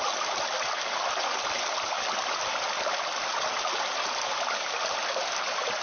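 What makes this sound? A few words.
stream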